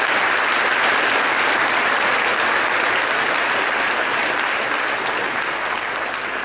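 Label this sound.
audience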